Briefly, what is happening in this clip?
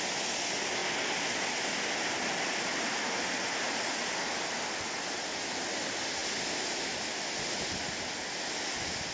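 Sea water rushing and breaking along a moving ship's hull in a steady rush, with wind buffeting the microphone in low gusts.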